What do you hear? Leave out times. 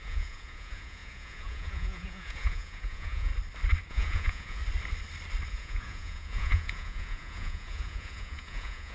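Wooden krňačka sled running downhill over packed snow: a steady scraping hiss from the runners with a low rumble, broken by repeated knocks and jolts as the sled bumps over the uneven track.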